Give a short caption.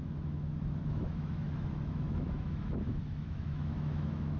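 Steady low rumble of road traffic, with wind noise on the microphone.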